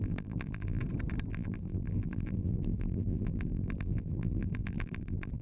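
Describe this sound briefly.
Mountain bike clicking and rattling sharply and irregularly as it is ridden fast over a rough dirt trail, with heavy wind rumble on the handlebar camera's microphone.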